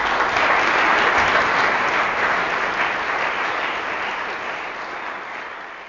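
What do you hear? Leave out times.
Audience applauding after a percussion piece.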